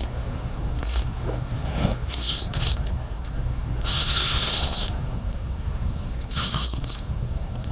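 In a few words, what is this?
fishing reel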